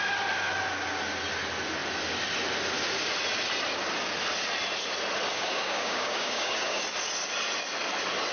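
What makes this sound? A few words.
freight train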